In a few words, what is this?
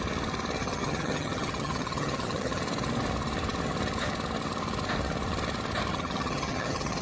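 engine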